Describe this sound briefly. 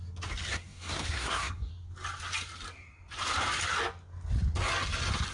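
A steel hand trowel scraping mortar stucco mix off a hawk and spreading it onto wire lath on a wall, in about a dozen short scraping strokes with brief pauses between them.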